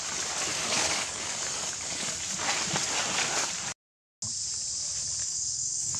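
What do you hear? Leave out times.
Steady high-pitched insect drone throughout, with rustling and crunching of dry leaf litter as a macaque moves over it during the first two-thirds.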